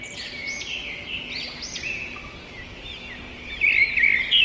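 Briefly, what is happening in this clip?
Songbirds chirping and trilling in quick bursts, busier at times and sparser between.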